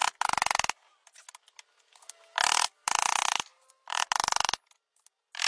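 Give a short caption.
Claw hammer driving nails into small pine blocks on a wooden board.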